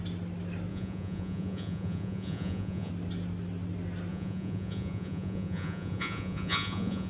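Gym room sound: a steady low hum with scattered light ticks, and metal weights clinking twice near the end.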